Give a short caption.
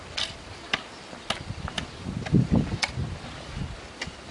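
Metal garden rake dragged through loose, dry soil: scattered sharp clicks as the tines strike stones and clods.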